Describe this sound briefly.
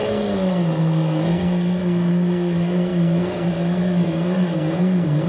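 Diesel pickup truck engine held at high revs under full load while pulling a weight-transfer sled on a truck-pull track.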